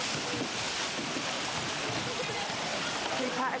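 Many canoe paddles splashing and churning the water as a pack of open canoes is paddled hard, a steady rushing wash of water. Faint shouts from other people are heard over it.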